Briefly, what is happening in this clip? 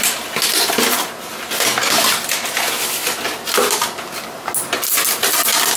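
A stiff moulded packaging tray crackling and clicking as it is flexed and pried to work a computer mouse free: irregular sharp clicks and rustles.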